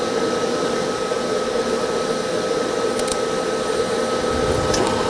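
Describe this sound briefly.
TIG welding arc on a thin steel car body panel, a steady hiss with a constant hum, as filler rod is added to fill a trim hole.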